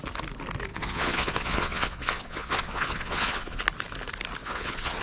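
Continuous crinkling and crackling with many small sharp clicks, the sound of things being handled, like packaging or parts being rummaged through.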